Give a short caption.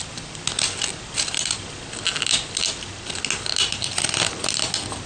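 Wire brads set in a wooden dowel scraping a ring groove into an acrylic cigar holder as the holder is turned against them by hand: a run of short, irregular scratching strokes.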